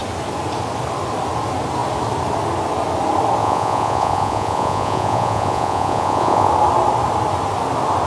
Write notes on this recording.
Deer, badgers and other woodland wildlife go about there business at 1am.